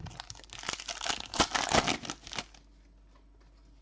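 A trading-card pack wrapper being torn open and crinkled in the hands, a dense crackling that stops about two and a half seconds in.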